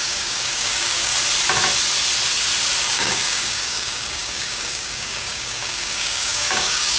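A striploin steak sizzling steadily on a hot grill pan as its side is seared, held upright with tongs. Three short clicks come through the sizzle.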